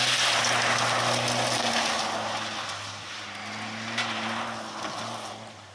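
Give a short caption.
Toyota Corolla hatchback race car driven hard on gravel: the engine revs rise and fall through the gears and corners.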